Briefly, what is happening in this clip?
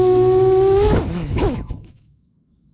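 A seven-inch FPV quadcopter's XING 2806.5 brushless motors and HQProp three-blade props whining in a wavering hover.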